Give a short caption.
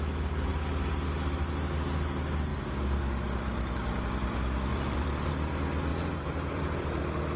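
Volvo BM tractor diesel engines running steadily under load, pulling tillage implements.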